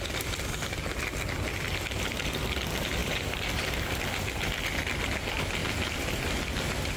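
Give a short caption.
Steady, loud rumble of road traffic and vehicle engines, heaviest in the low end, with no let-up.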